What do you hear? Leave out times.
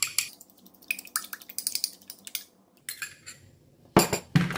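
A fork beating an egg in a small glass bowl.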